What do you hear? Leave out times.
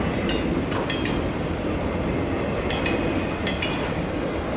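Freight train rolling by.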